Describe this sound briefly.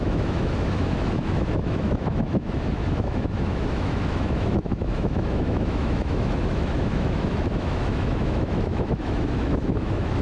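Steady wind rush on the microphone of a camera riding on a moving truck, a loud even noise heaviest in the low end.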